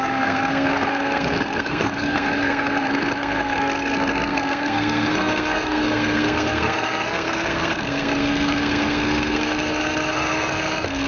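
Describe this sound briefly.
Legends race car's Yamaha motorcycle engine running hard at high revs, heard from inside the cockpit, holding a fairly steady pitch with small steps up and down.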